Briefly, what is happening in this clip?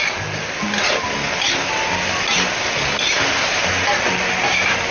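Pork and yard-long beans sizzling in red curry paste in an aluminium wok, stir-fried with a metal spatula that scrapes and clicks against the pan at irregular intervals while the beans cook through.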